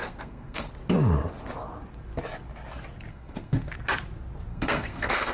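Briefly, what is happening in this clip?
Cardboard box and plastic packaging rustling and scraping as a boxed AMD CPU cooler is unpacked and lifted out.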